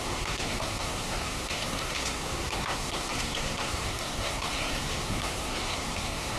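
Computer keyboard keys being typed in faint, irregular clicks as a command is entered.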